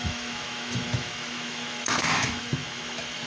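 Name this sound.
nail gun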